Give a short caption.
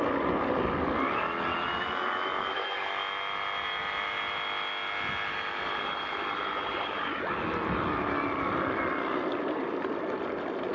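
Flex FX2271 24-volt cordless reciprocating saw running submerged, its blade churning the water into loud splashing.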